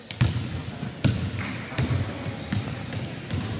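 A basketball being dribbled on a wooden gym floor: about five steady bounces, roughly one every 0.8 seconds.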